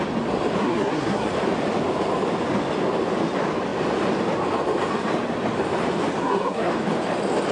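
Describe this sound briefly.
Freight train cars passing at speed: steady wheel-on-rail rumble with clickety-clack over the rail joints.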